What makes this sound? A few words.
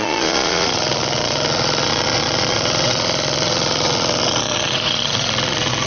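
fire pump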